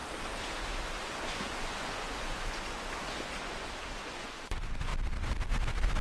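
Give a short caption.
Tent-pitching handling sounds: a run of irregular knocks and clicks as tent stakes and guy lines are set.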